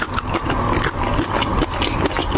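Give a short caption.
Close-miked eating sounds of shrimp in chili-garlic sauce: wet chewing and lip smacking, a dense run of small clicks and crackles.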